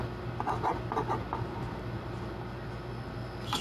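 Hand drawing on paper: several short scratchy strokes in the first second and a half, then lighter, quieter rubbing of the drawing tip on the paper.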